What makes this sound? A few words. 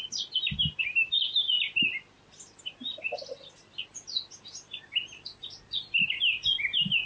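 bird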